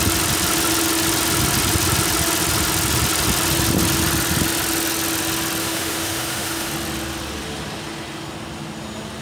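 A 2010 Mazda CX-9's 3.7-litre V6 idling steadily, with one sharp click about three and a half seconds in. The engine sound fades over the last few seconds.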